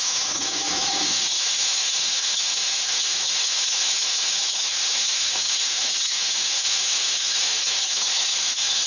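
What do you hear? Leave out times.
Air plasma torch on a CNC plasma table hissing loudly as it cuts steel plate.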